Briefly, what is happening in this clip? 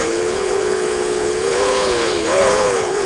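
ZMR250 quadcopter's Emax MT1806 brushless motors and Gemfan 5030 propellers whining, heard from the onboard camera. The pitch holds steady.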